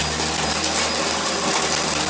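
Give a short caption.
Sanitaire bagged upright vacuum cleaner running steadily, with a motor hum and a high whine, while it is pushed over carpet, sucking up lint and small beads. The airflow rush swells in a couple of stretches as it draws in debris.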